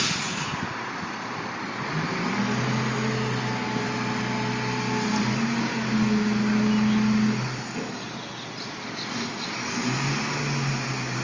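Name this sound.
garbage truck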